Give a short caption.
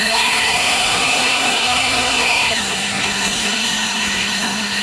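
Electric drive of a radio-controlled model tugboat humming steadily.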